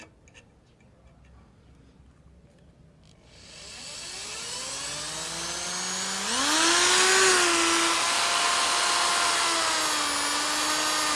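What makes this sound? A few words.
angle grinder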